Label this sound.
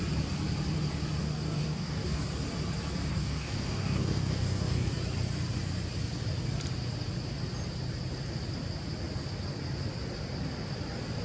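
vehicle engine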